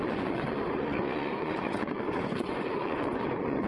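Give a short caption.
Passenger train of LHB coaches passing close on the adjacent track: a loud, steady rumble of wheels on rail with clickety-clack over the joints.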